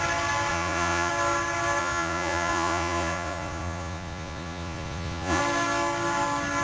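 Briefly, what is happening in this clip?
Norfolk Southern SD60M locomotive's multi-note air horn sounding for the approach in two long blasts.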